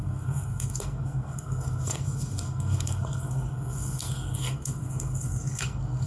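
Hands handling a cardboard watch box and working at its torn paper seal label: scattered light clicks and rustles over a steady low hum.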